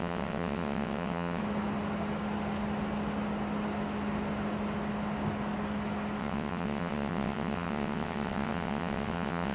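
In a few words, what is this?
vehicle engine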